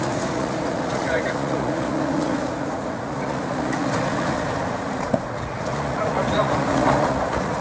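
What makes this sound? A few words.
SUV engine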